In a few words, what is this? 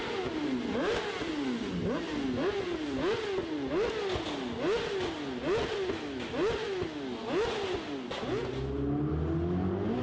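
car engine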